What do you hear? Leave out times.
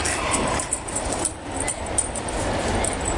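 Puppies moving about and playing on a bare concrete floor, with scuffles and several sharp clicks over the steady background din of a large hall.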